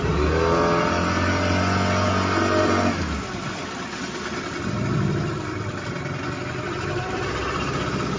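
Outboard motor running under way; its pitch climbs steadily for about three seconds as the throttle is opened, then drops off abruptly to a steadier, lower run.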